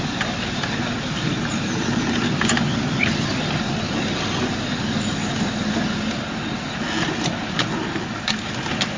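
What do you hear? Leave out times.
Miniature railway train running on 7¼-inch gauge track: a steady rumble of wheels on rail, with frequent sharp clicks and rattles.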